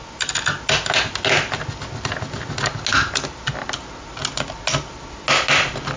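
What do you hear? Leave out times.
Hands handling a 2.5-inch SSD in an open laptop's drive bay and the plastic chassis around it: irregular sharp clicks and taps, some loud, several quick ones in a row.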